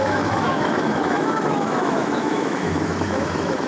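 Bellagio fountain water jets spraying high and falling back into the lake, a steady rushing of water, with faint voices over it.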